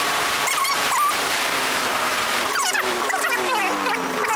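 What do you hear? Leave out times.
Motorcycle engine heard from the rider's seat.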